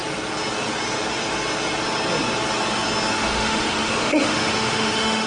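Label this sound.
machine hum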